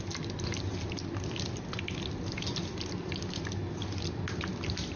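Hand mixing chicken pieces in a yogurt marinade in a stainless steel bowl: a steady run of small wet squelches and clicks.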